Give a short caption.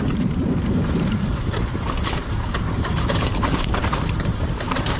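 Mountain bike rolling over a dirt singletrack trail: a steady rumble from the tyres and the ride, with frequent short rattles and clicks from the bike.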